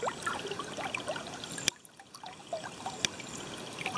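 River water trickling and gurgling close by, with many small bubbling plops. A sharp click about two seconds in, after which the water is quieter, and another sharp click near the end.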